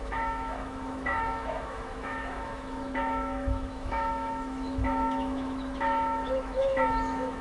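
Electric-motor-driven church bell ringing, striking about once a second with steady, even strokes.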